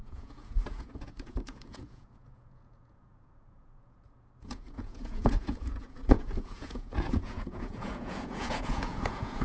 Cardboard Box Opening
Several recordings of a cardboard box being opened at various speeds and urgency levels. Recorded on Blue Snowball for The Super Legit Podcast.
sliding, opening, open, foley, box, cardboard